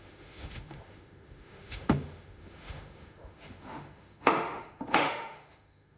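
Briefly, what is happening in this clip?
Kitchen knife cutting and scraping through the hide of a raw cow's leg on a wooden cutting board.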